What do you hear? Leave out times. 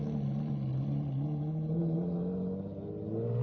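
Car engine running.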